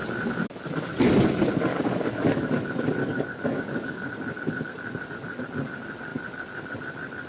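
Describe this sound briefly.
Steady heavy rain with thunder.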